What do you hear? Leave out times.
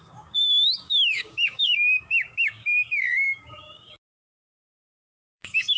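Oriental magpie-robin singing in bursts of rich, varied whistled phrases with rapid up-and-down glides.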